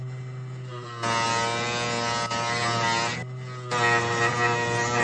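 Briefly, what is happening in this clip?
Electric motor driving a wire wheel, with a steady hum.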